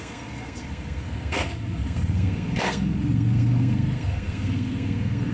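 Two sharp clicks about a second and a half apart over a steady low rumble.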